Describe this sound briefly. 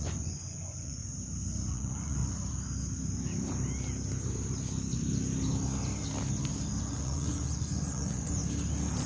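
A rooster crowing, with small birds chirping and a steady high whine.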